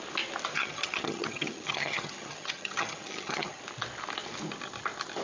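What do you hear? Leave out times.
A domestic cat chewing and biting into a mouse, with many small irregular crunches and clicks.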